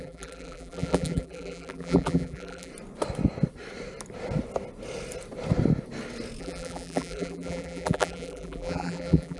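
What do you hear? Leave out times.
A mountain biker breathing hard during a trail descent.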